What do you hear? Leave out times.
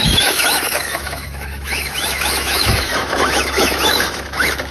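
Radio-controlled monster truck driving on dirt and mud.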